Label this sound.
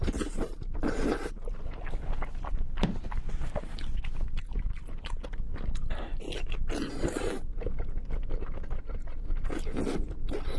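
eating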